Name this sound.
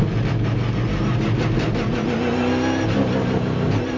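race car engine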